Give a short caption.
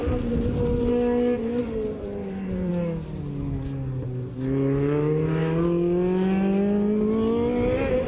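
An autocross car's engine running hard through a coned course, its pitch repeatedly climbing under acceleration and falling as it lifts and brakes for the turns.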